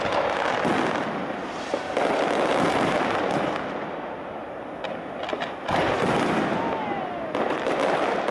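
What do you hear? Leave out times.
Fireworks display: a dense run of bursts and crackling.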